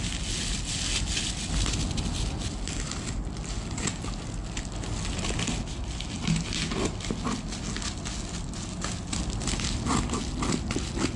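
Bubble wrap crinkling and crackling with many sharp little clicks as hands handle a bubble-wrapped cardboard box. Near the end, scissors cut into the wrap.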